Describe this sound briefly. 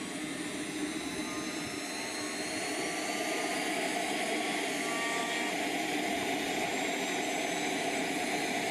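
Miniature gas-turbine engines of a large radio-controlled jet model spooling up.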